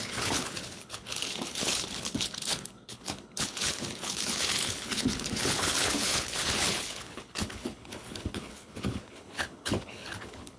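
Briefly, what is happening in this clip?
Clear plastic bag crinkling and rustling as a boxed product is handled and lifted out of its cardboard box.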